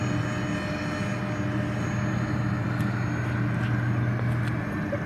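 Electric ducted fans of a radio-controlled Airbus A320 model airliner in flight, a steady distant drone.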